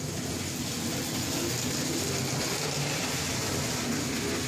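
Marx electric toy train engine and tender running around tinplate track: a steady whir and rattle of the motor and wheels on the metal rails, a little louder in the middle.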